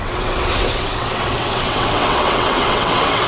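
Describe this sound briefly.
Hot air rework station blowing onto a Samsung GDDR6 memory chip on a graphics card board, heating it to reflow the solder under the replacement chip.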